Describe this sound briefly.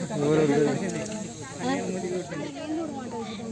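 Aerosol party snow-spray cans hissing as they are sprayed, under a crowd's overlapping voices.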